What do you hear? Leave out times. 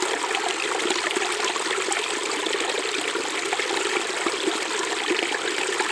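Small rocky stream trickling and splashing over stones, a steady running-water sound, with a few brief knocks.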